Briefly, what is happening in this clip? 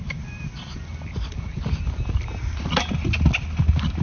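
Hoofbeats of a ridden horse moving over a sand arena, dull irregular thuds growing louder as it comes nearer.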